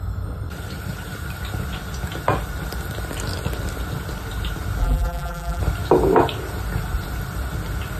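Liquid being poured into a pot of hot milk to curdle it for paneer, with a sharp clink against the aluminium pot about two seconds in and two louder clinks close together about five and a half seconds in.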